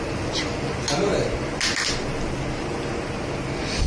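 A metal spoon clinking lightly against a plastic yogurt cup and a glass dessert cup as yogurt is scooped and spooned in: a few short clinks, two close together about two seconds in and another near the end.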